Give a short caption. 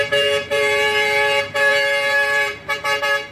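Truck horns honking as trucks pass.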